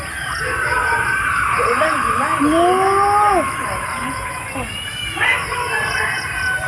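A rooster crowing, one long drawn-out crow in the first half and a fainter call near the end, over the splashing of koi at the pond's surface.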